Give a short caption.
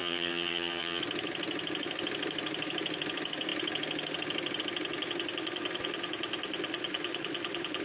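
Nexus Stirling engine with a foam displacer, heated by propane and water-cooled on top, running steadily with a fast, even mechanical clatter.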